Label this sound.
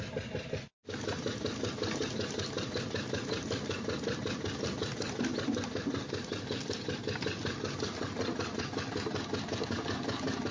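diesel engine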